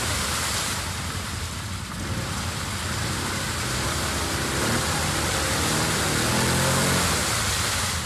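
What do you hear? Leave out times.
Quad bike engine revving up and down under load, its wheels spinning and churning through deep mud and water as the stuck machine is pushed.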